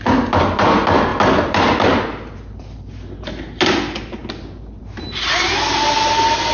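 Small electric screwdriver running as it backs out the top-cap screws of a Minn Kota Powerdrive trolling-motor head: a steady whine dying away at the start, then starting again about five seconds in. In between come a quick run of about eight sharp clicks and knocks, and one more knock a little past the middle.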